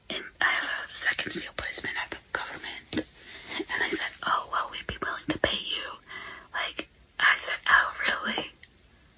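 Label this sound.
whisper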